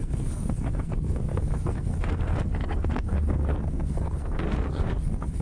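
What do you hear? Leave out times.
Wind buffeting the microphone over the steady low rumble of a vehicle moving along a wet road in rain, with irregular gusts.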